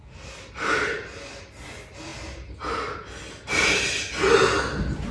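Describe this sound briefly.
Heavy, effortful breathing of a person lifting a barbell: a series of forceful breaths through nose and mouth.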